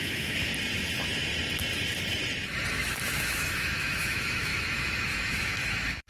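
A steady high hiss, with a couple of faint snaps as tender shoots of leafy greens are picked by hand. The sound drops out briefly about five and a half seconds in.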